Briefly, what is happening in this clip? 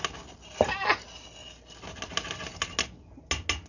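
Shredded cooked chicken scraped and tipped from a metal pan into a stainless steel pot, with irregular scraping and clicking of metal on metal.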